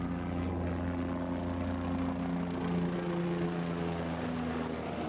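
OH-58D Kiowa Warrior scout helicopter flying low and passing overhead, its turbine and rotor chop loud and steady. The pitch drops a little about four seconds in as it goes over.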